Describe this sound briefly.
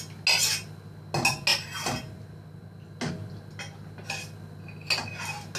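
Cooking utensil clinking and scraping against a stainless-steel pot as chicken soup is stirred, in irregular knocks, over a steady low hum.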